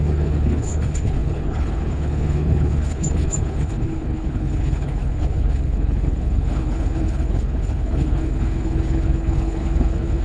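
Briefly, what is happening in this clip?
Moving bus heard from inside the cabin: a steady engine drone and road rumble, with a low hum that holds its pitch for long stretches.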